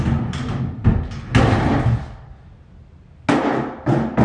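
Knocks and clatters of a wooden vanity drawer being handled and taken apart, with wood and hardware bumping several times. There is a quiet spell about halfway through, then more hits.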